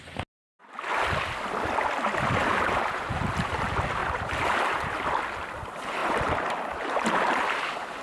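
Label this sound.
cat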